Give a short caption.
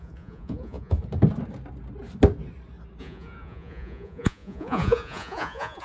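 Open hand slapping bare skin.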